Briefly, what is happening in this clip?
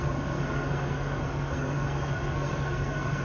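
Alsthom diesel-electric locomotive no. 4301 idling at a standstill.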